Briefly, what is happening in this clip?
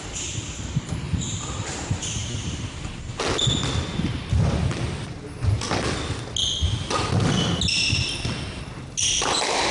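Squash rally: the ball struck by rackets and smacking off the walls at an irregular pace, with short high squeaks of shoes on the wooden court floor.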